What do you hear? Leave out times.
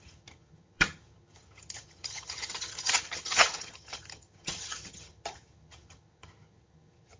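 Cardboard blaster box and foil card packs being torn open by hand, the wrappers crinkling, with scattered sharp clicks and taps as packs and cards are handled.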